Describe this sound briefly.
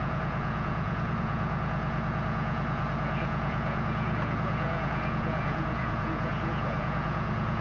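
RNLI inshore lifeboat's engine running steadily under way.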